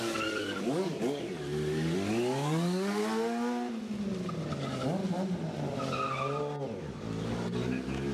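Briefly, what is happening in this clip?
Stunt motorcycle engine revved up and down over and over while the rider pulls wheelies and slides the bike.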